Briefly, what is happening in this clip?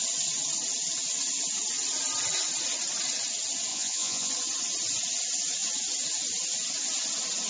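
Automatic scaffolding-column welding machine at work.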